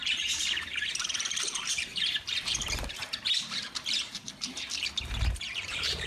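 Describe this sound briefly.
A flock of budgerigars chattering: a dense, continuous mix of high chirps, warbles and squawks from many birds at once.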